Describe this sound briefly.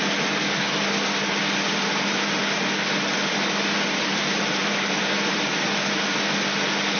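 Water at a rolling boil in a wide wok, a steady hissing bubble, with a steady low hum underneath.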